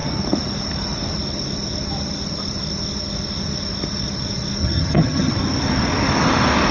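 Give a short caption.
Distant fireworks shells bursting.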